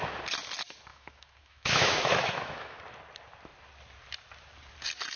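Shotgun loaded with small #8 shot firing at a squirrel: the tail of one blast dies away at the start, a few sharp clicks follow about half a second in, then a second loud blast about one and a half seconds in fades over about a second.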